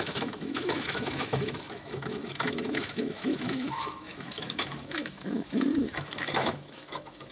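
Domestic pigeons cooing repeatedly in a wooden loft, with scattered knocks and rustling as one bird is caught by hand; one sharp knock stands out about six and a half seconds in.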